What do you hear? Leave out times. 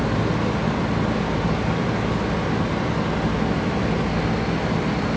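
Junkers Ju 52's three BMW 132 nine-cylinder radial engines droning steadily in cruise, heard inside the aircraft as a low hum over rushing airflow.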